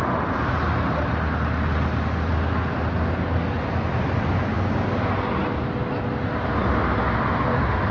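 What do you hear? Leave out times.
Diesel engine of the GA8 locomotive 5557 running as it approaches slowly from a distance with a work train, a steady low rumble under outdoor noise.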